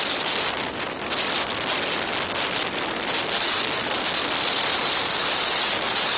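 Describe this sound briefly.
Steady rush of wind buffeting an action camera's microphone on a moving motorcycle, with road noise underneath and no clear engine note.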